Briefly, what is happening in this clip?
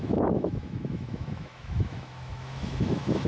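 2003 Ford Escape's V6 engine working as the SUV climbs a snowy hill in four-wheel drive, with tyres churning through the snow.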